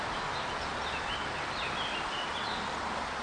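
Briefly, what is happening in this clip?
Steady rush of a small woodland stream, with small birds chirping over it.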